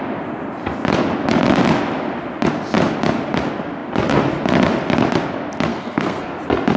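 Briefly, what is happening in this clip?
Aerial firework shells bursting in a steady barrage: many sharp bangs in quick succession, each trailing off into an echoing rumble.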